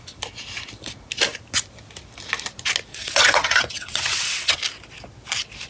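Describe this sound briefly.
Paper crafting sounds: short rasping strokes of an adhesive tape runner laying glue onto cardstock pieces, among light taps and rustles of paper being handled and pressed down.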